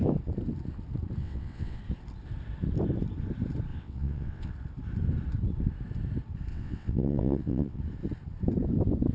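Wind buffeting the microphone of a camera moving along the road: a low, irregular rumble that swells and fades.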